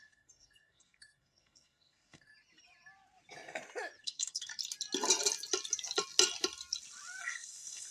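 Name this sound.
frying food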